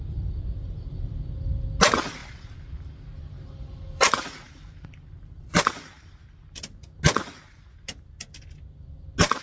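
Five pistol shots fired one at a time, each a sharp crack with a short echo, about one and a half to two seconds apart, with fainter clicks between them.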